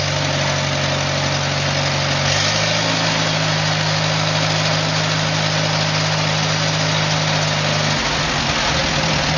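Farmall Super M tractor's four-cylinder engine running steadily; its pitch steps up about two and a half seconds in and turns unsteady near the end.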